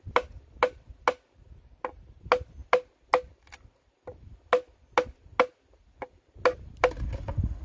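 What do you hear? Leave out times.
Chopping strikes on green bamboo.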